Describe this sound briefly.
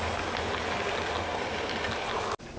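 Model train running on layout track: a steady mechanical rumble of wheels and motor with irregular small clicks.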